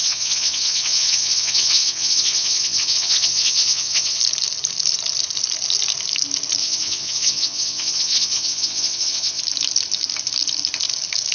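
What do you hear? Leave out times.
Egg-and-gram-flour-battered fish pieces frying in hot oil in a pan: a steady sizzle with dense fine crackling.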